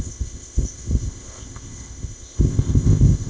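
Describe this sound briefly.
Scattered small metal clicks of needle-nose locking pliers working the snap ring off a John Deere 4020's PTO shaft.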